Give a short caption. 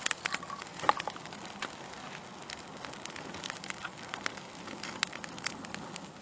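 Freshly lit campfire of bracken, birch bark and dry twig kindling catching and crackling with many sharp pops.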